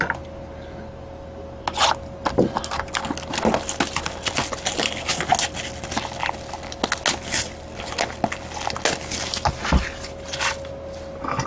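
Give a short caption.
Wrapping being torn and crinkled off a box of Upper Deck Portfolio hockey cards.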